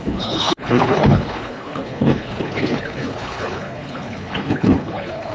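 Wind and small waves lapping against the hull of a drifting small boat at sea, with a couple of dull knocks.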